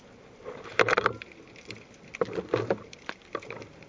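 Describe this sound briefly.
Water sloshing and gurgling around a camera dipped underwater, in irregular bursts.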